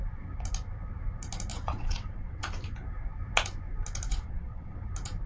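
Scattered clicks of a computer mouse and keyboard, about a dozen, some in quick pairs, over a steady low hum.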